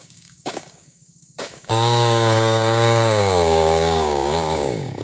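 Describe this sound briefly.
A few sharp knocks.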